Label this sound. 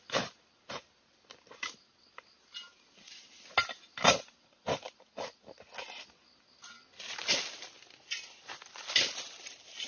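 hoe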